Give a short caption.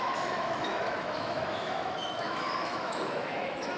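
Basketball being dribbled and bounced on a hardwood gym floor during play, under the indistinct voices of players and onlookers.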